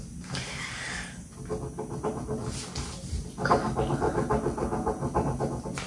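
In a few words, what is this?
pen on paper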